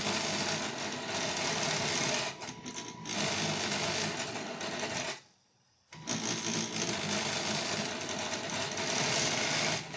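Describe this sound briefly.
Homemade 3D printer built from recycled inkjet printer parts running a test print: its salvaged motors whir and buzz continuously as the print head and bed move.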